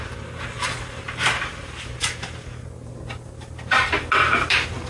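Light clicks and taps of small parts and a hand tool being handled on a wooden table, with a louder clatter about four seconds in, over a low steady hum.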